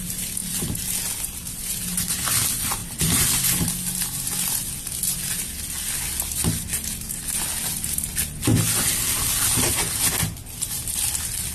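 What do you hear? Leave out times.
Foam-bead slime (floam) being kneaded and squeezed by hand: a dense, crunchy crackling of the little polystyrene beads.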